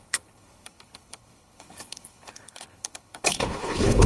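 A few sharp clicks from the car keys hanging in the ignition, just after the key is switched on. About three and a half seconds in comes a loud, low rumbling noise that swells and then slowly fades.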